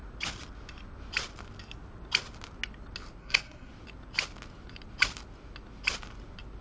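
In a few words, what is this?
ferro rod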